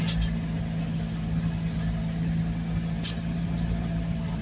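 Vehicle engine and road noise heard from inside the cabin while driving: a steady low drone, with a couple of faint ticks.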